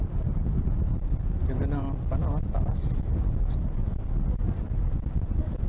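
Wind buffeting the microphone on the deck of a moving creek boat, a heavy low rumble; a voice speaks briefly about two seconds in.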